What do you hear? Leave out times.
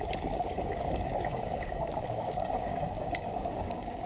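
Scuba diver's breathing heard underwater through a camera housing.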